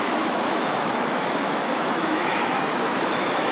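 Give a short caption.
Steady outdoor background noise: an even rushing hiss with no distinct sounds standing out.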